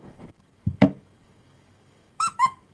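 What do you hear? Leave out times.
Squeaker in a plush toy being squeezed.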